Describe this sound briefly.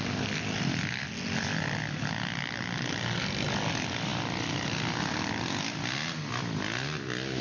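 Several racing quad bikes' engines running together, revving up and down.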